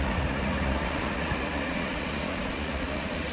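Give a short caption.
Steady rumble of a freight train's wagons running away down the line.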